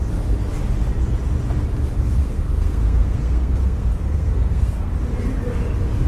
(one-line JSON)
{"title": "berlin, am treptower park: gartencenter - A100 - bauabschnitt 16 / federal motorway 100 - construction section 16: garden centre", "date": "2011-06-15 19:21:00", "description": "soundwalk through a garden centre\nthe federal motorway 100 connects now the districts berlin mitte, charlottenburg-wilmersdorf, tempelhof-schöneberg and neukölln. the new section 16 shall link interchange neukölln with treptow and later with friedrichshain (section 17). the widening began in 2013 (originally planned for 2011) and shall be finished in 2017.\nsonic exploration of areas affected by the planned federal motorway a100, berlin.\njune 15, 2011", "latitude": "52.49", "longitude": "13.46", "altitude": "38", "timezone": "Europe/Berlin"}